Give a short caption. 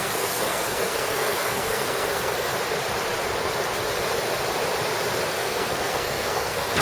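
Shkumbin river rushing steadily over stones in shallow rapids.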